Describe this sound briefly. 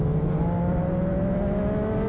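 Sport motorcycle engine heard from on board at speed, over wind rush. The engine holds a steady note.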